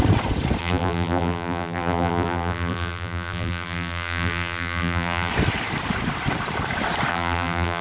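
Water rushing and hissing along the hull and in the foaming wake of a Cal 29 sailboat running fast before a strong following wind, with wind blowing across the microphone in gusts.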